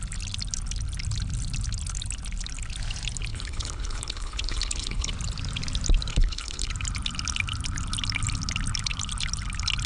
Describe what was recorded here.
getting dark already, with grey purple sky above the trees